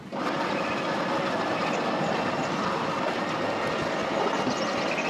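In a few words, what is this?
rotisserie spit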